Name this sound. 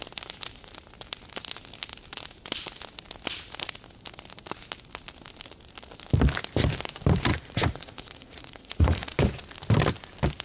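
thumps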